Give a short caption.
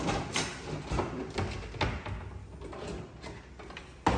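Kitchen handling noises: a run of knocks and clicks as lower cupboard doors or drawers are opened and shut and a cooking pot is handled on the hob.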